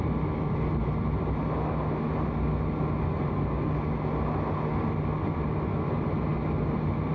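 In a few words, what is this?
scooter engine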